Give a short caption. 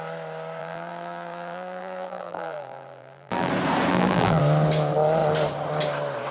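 Peugeot 106 Rallye Group N rally car's 1.6-litre four-cylinder engine running hard at high revs, its pitch climbing slowly.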